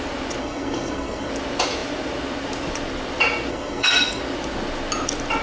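Eating utensils clinking against dishes: a string of short, sharp clinks, some ringing briefly, the loudest about four seconds in, over a faint steady hum.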